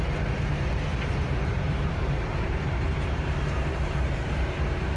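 Airport fire engines running steadily while their water cannons spray the aircraft: a continuous low rumble with a hiss over it.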